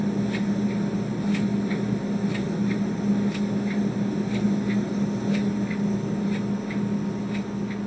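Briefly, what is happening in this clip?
Small quartz desk clock ticking steadily and evenly, over a steady low hum in the room.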